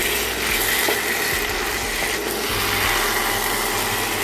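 Chicken in thick coriander masala frying in a kadhai with a steady sizzling hiss as it is stirred with a wooden spatula, at the well-roasted (bhuna) stage.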